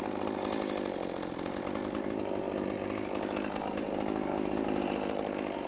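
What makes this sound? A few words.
chainsaw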